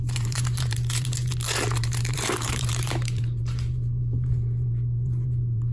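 Foil wrapper of an Upper Deck hockey card pack being torn open and crinkled by hand: a run of crinkly rips from about half a second in to about three seconds in, loudest around the middle, then only faint handling.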